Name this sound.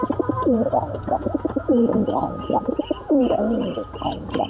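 pigeon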